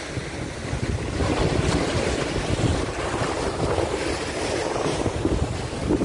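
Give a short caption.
Wind buffeting the microphone in gusts, over the wash of sea waves on a rocky shore.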